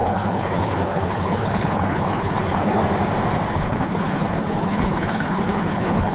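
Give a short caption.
Hino PA-KR234J1 route bus's diesel engine running steadily, heard from inside the passenger cabin.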